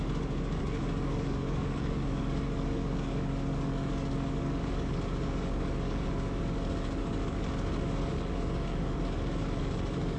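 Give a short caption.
Helicopter in flight: the steady drone of rotor and engine, holding an even pitch and level throughout.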